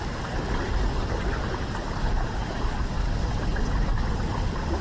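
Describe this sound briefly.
Steady rush of river water lapping and wind.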